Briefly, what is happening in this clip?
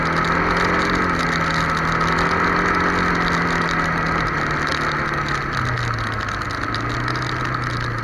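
Kymco MXU 300 quad's single-cylinder four-stroke engine running at changing speed.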